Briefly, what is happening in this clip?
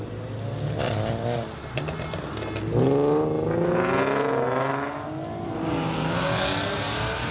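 Car engines revving hard, over and over, the pitch climbing and dropping with each rev.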